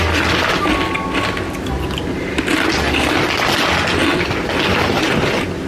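Irregular clinks, taps and rustling as items are handled and moved about on a kitchen counter.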